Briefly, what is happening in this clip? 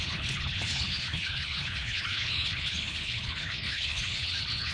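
A large flock of birds in bare treetops calling all at once, a dense, unbroken chatter of countless overlapping chirps.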